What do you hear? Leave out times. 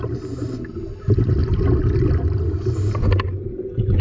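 Underwater sound heard through an action camera's waterproof housing.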